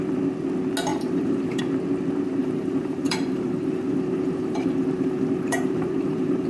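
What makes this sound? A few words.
cutlery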